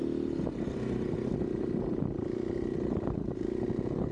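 KTM 500 EXC-F dirt bike's single-cylinder four-stroke engine running at a steady speed under way, with a low rumble beneath it.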